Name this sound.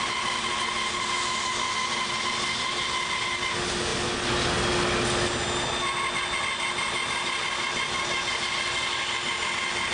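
bandsaw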